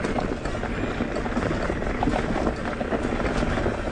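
A Rocky Mountain Instinct full-suspension mountain bike rolling over a rocky, leaf-covered trail: continuous tyre crunch with many small irregular knocks and rattles from the bike over the stones, and wind noise on the camera microphone.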